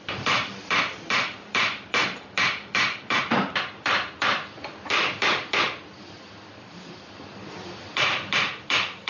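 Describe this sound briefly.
Hammering on wood.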